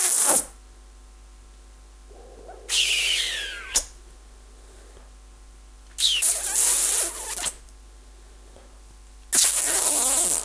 A man kissing this great platform for free sounds :*
funny, human